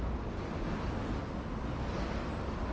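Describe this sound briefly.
Steady urban background noise of road traffic and a railway station, dominated by a deep low rumble, with a few faint ticks.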